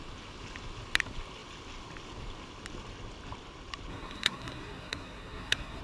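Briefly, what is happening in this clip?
Ocean surf and wind as a steady rushing noise, muffled through a GoPro's waterproof housing.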